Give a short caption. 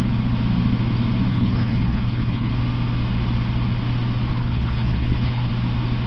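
A steady low hum.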